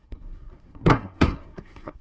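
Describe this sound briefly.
Hard plastic trim and the cargo floor cover in the rear cargo area of a 2010 Toyota Highlander being handled and pulled apart by hand: a run of knocks, clicks and scraping.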